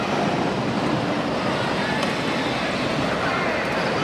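Steady, echoing din of an indoor arena: children's battery-powered ride-on toy cars driving over a dirt floor, mixed with background crowd voices.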